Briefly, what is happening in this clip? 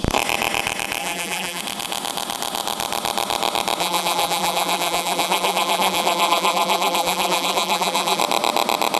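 AC TIG welding arc on aluminum, powered by an HTP Independence 210 AC/DC in AC-DC mix mode.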